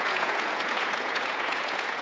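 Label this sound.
applause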